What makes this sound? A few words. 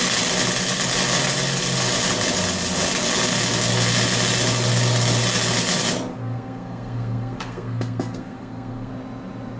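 welder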